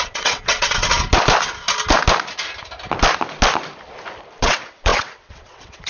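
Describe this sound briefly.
Strings of rapid 9mm pistol shots from a Smith & Wesson M&P, with steel targets clanging on hits.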